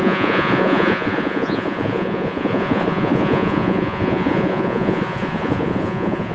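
Boeing 737 jet engines running as the airliner moves along the airfield, a loud, steady rush of engine noise.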